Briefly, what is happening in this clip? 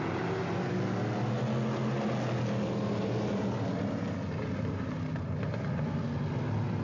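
A pack of dirt-track race cars running at speed, their engines loud and continuous, with the pitch rising and falling as cars pass by.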